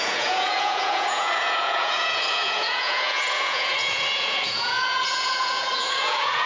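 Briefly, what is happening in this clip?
A basketball bounces repeatedly on a hardwood court during live play, amid players' calls and the chatter of people courtside. It all echoes in a large sports hall.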